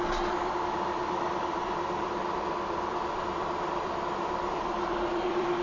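Upright vacuum cleaner running steadily: an even motor whine over a rush of air, with a faint click about half a second in.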